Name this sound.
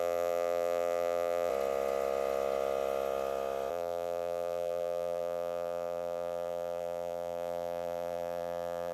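air compressor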